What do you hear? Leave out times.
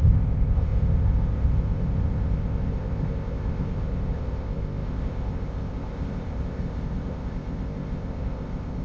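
A vehicle's engine and road noise heard from inside the cab while driving at steady speed on a highway, a continuous low drone.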